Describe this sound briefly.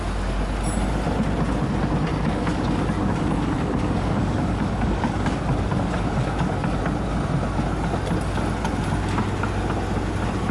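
Komatsu D61EX crawler bulldozer working: its diesel engine runs steadily under load, with clattering steel tracks.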